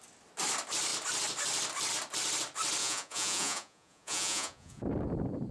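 Airsoft AK replica firing about eight short full-auto bursts of rapid clicking over some four seconds. Near the end a steady low rushing noise takes over.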